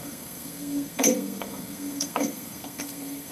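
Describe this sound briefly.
Small metal lathe's carriage being cranked by hand along the bed.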